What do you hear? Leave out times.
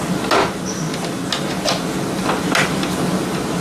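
Irregular clicks and taps, some single and some in quick clusters, from a bobbin being pushed and twisted onto the bobbin-winder spindle of a Singer Fashion Mate 360 sewing machine. The bobbin will not seat on the spindle.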